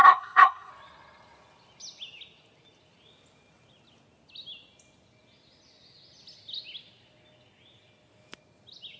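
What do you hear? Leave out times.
Turkey yelping: a raspy high call.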